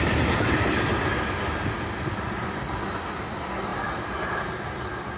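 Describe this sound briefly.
Freight train hauled by a Siemens Smartron class 192 electric locomotive passing close by.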